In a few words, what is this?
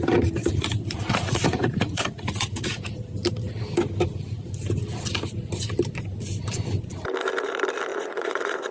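paper and pencil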